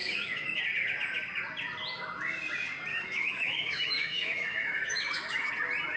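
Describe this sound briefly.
Several white-rumped shamas singing at once in a dense, unbroken stream of varied whistled phrases and rapid repeated notes, the caged birds singing against each other in competition.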